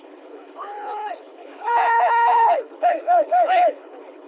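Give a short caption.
Several men shouting long, high-pitched, wavering calls, overlapping and coming in repeated bursts: handlers calling their racing pigeons in to the hens held up at the finish of a sprint race.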